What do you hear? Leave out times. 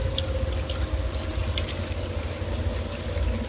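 Wood-boring beetles chewing through freshly cut mesquite logs: faint, irregular clicking and crackling from inside the wood.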